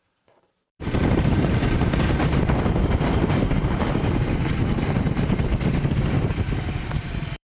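Wind rushing over the microphone with road and engine noise from a moving motorcycle. It starts suddenly about half a second in and cuts off abruptly near the end.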